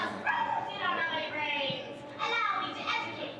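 Stage actors' voices, loud and high-pitched, delivering lines in a large hall.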